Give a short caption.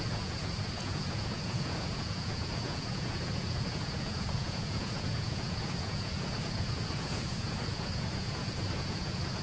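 Steady outdoor insect chorus: a constant high-pitched drone that holds one pitch, over an even background hiss.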